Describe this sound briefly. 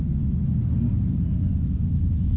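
Classic racing car engines burbling loudly at low revs as the cars crawl past one after another.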